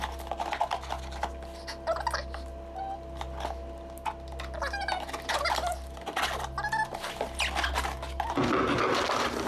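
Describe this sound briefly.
A knife cutting open a cardboard box.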